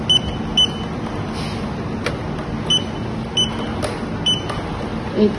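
Fibre optic fusion splicer's keypad beeping: about five short high beeps at uneven intervals as the X-align down key is pressed again and again, with a couple of sharp clicks in between.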